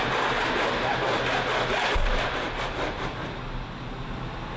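Rapid, rhythmic rasping strokes of a hand tool working sheet metal on a workbench, with a dull thump about two seconds in; the strokes die away about three seconds in, leaving a steady low hum.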